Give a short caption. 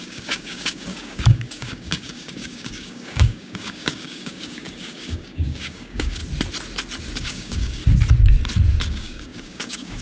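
2020 Topps Gypsy Queen baseball trading cards being handled and flipped through by hand, with light sliding and clicking of card stock. A few soft low knocks come in between.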